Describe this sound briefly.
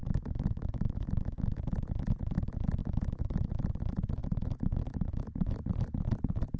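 Fingertips tapping fast and continuously on the ears of a binaural dummy-ear microphone: a dense stream of dull, bass-heavy taps heard right at the microphone's ears.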